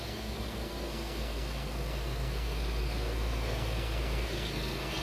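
Steady low rumble with a hum, swelling slightly about three seconds in.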